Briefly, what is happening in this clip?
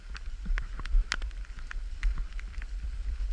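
Footsteps pushing through wet brambles and undergrowth: wind rumbling on the microphone.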